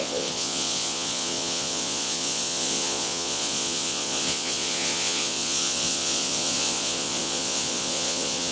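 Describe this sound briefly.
Automatic arc welding machines welding excavator idler wheels: a steady, even hiss of the welding arcs.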